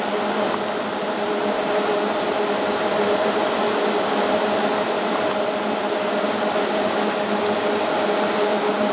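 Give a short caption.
Three-head flat labelling machine with a suction (vacuum) conveyor running: a steady mechanical whir with a constant two-note hum.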